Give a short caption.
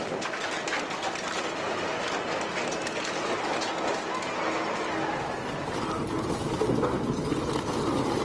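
Industrial twin-shaft shredder running under load, a dense clatter and crackle of scrap metal being torn apart and dropping from the discharge conveyor, over a steady drone.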